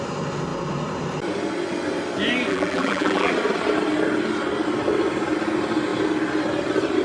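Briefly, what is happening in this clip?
Home-built tube burner running, a steady roar of forced air and flame through the stainless combustion tube, its fuel fed in at a tangent.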